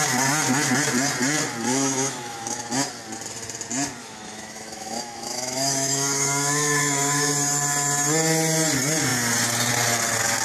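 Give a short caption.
Two-stroke engine of a KTM 50 mini dirt bike revving and running as it is ridden, rising in pitch as it accelerates.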